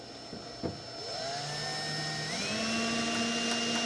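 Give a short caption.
Power drill boring a small hole with a drill bit. First come a few short trigger pulls, the motor spinning up and winding down.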